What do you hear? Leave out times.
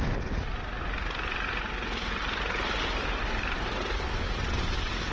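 Eurocopter EC120 Colibri helicopter flying low on its landing approach, its turbine and rotors running steadily.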